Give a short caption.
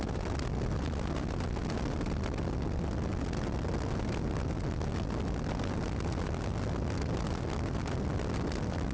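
Skater powerboat's Chief Custom engines running flat out at full throttle, a loud steady drone heard from on board, with wind buffeting the microphone.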